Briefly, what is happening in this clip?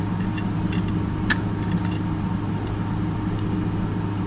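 A steady low machine hum, with a few light metallic clicks and taps as a kitchen knife is handled and laid on a microscope stand.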